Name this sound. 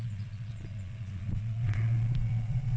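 car engine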